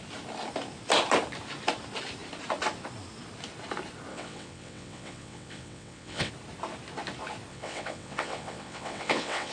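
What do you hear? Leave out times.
Mystery Minis cardboard blind boxes and black foil wrappers being handled and opened, with scattered sharp clicks and knocks as small vinyl figures are set down on a table.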